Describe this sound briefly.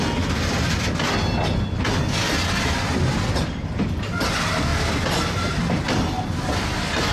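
Toy freight train wagons rolling along plastic track: a steady rattle broken by irregular clicks.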